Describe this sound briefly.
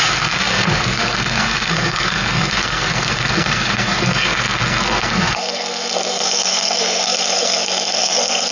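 Marinated beef short rib sizzling in an oiled frying pan.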